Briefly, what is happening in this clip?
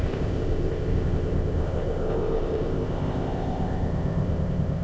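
Modified Ford Mustang V8 with long-tube headers and a cold air intake, accelerating hard, heard from inside the cabin.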